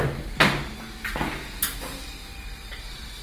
Beitou, Taipei - Being renovated house
Being renovated house, Binaural recordings+Zoom H4n +Contact Mic.
Taipei City, Taiwan